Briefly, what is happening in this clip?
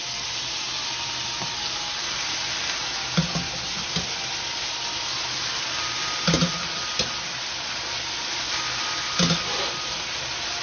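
Boiled corn kernels sizzling in hot oil in a sauté pan while being stirred, a steady frying hiss.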